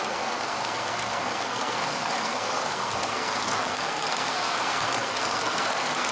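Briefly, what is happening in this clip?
OO gauge model oil tank wagons rolling past on the model railway track, a steady rolling rattle with fine ticking from the wheels.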